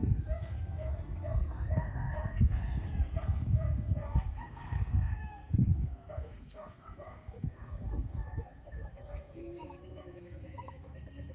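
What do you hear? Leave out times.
Roosters crowing again and again, with clucking, over a steady high-pitched hiss.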